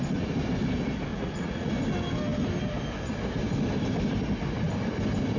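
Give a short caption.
ÖBB class 1144 electric locomotive hauling an intercity train past. A steady hum from the locomotive grows louder as it approaches.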